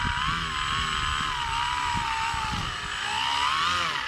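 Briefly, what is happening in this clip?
Electric motor and propeller of an RC model Cessna 188 whining as the plane taxis on grass.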